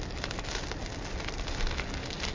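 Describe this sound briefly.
A fork cutting down through a layered crepe cake.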